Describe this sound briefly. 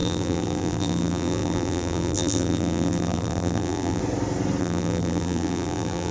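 Mother cat purring steadily while her kittens nurse, a low, evenly pulsing rumble.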